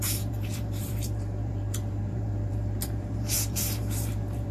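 Close-miked wet eating sounds: lips smacking and sucking on a sauce-coated boiled shrimp in a run of short smacks, loudest about three and a half seconds in.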